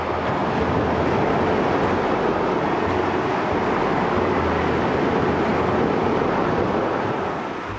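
Small lake waves washing in over a pebble beach: a steady rush of water over the stones that eases a little near the end.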